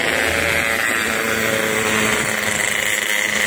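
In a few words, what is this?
engine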